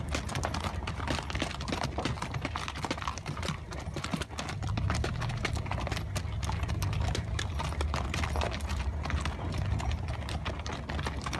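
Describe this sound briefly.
Hooves of several ridden horses clip-clopping at a walk over sandy ground, irregular sharp hoof strikes over a steady low rumble.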